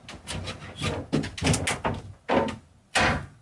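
Sections of a homemade wooden box bed being pulled apart and shifted on the floor: a string of scrapes and knocks of wood, with one sharp bang a little past two and a half seconds in.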